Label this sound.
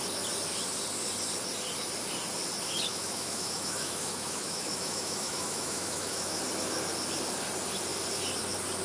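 insects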